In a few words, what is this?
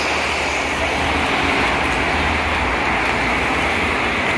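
traffic noise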